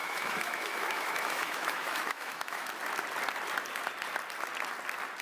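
Crowd applauding: dense, loud clapping from many hands, easing off near the end.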